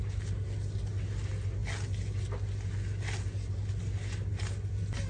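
Gloved hands kneading pizza dough in a glass bowl, with a few soft scrapes and squishes, over a steady low hum.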